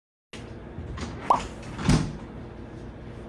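Kitchen handling sounds on a counter: a faint tap, then a loud sharp click with a quick falling pitch, then a duller thud about half a second later.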